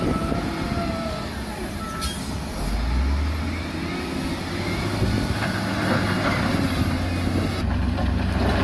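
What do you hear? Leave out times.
Heavy diesel construction machinery running with a steady low engine drone.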